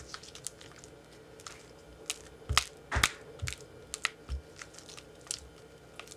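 Silicone spatula mashing and smoothing softened cream cheese in a glass bowl: irregular sticky squishes and taps of the spatula against the glass, several a second.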